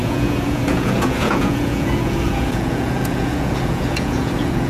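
Restaurant room tone: a steady low hum with a few faint clicks, a cluster about a second in and two more in the second half.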